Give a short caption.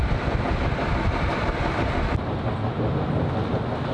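Inside a moving city bus.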